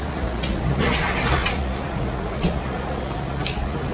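Steady low rolling rumble of a fat bike riding along a street, picked up by a camera on the handlebars, with sharp light ticks about once a second.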